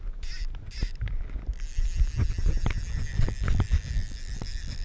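Fly reel's click-and-pawl drag ratcheting: a few short bursts of clicks, then from about two seconds in a steady rapid clicking buzz, with some light knocks from handling.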